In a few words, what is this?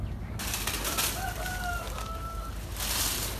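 rooster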